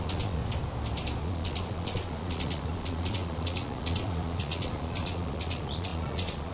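Rapid, dry, high-pitched chip notes of a small bird, about four a second and irregular, some in quick pairs, over a steady low hum.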